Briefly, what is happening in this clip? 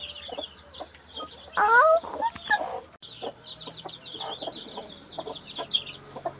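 A brood of baby chicks peeping constantly in short high chirps, with a broody hen clucking low among them.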